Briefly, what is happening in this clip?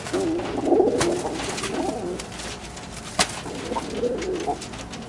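Old German Owl pigeons cooing in about six separate bouts, with sharp clicks and wing flaps in between, as the males fight over females.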